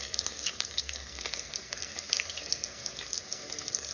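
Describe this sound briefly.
Potato pieces sizzling as they fry in hot oil in a kadhai, with a metal spatula scraping and clicking against the pan as they are stirred.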